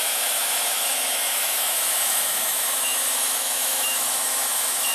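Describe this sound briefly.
Festool Shaper Origin handheld CNC router with its spindle running as it cuts out letters in wood, together with a dust extractor drawing through the router's shroud.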